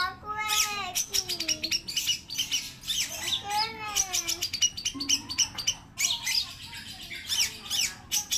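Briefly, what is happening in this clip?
Long-tailed shrike (cendet) singing in full voice: a fast, busy stream of high chirps, trills and mimicked calls.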